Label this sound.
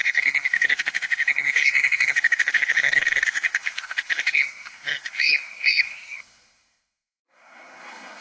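goose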